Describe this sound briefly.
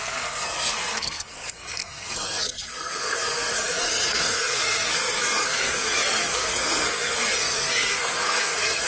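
A mass of captured honeybees buzzing in a screened box as they are let down into a hive.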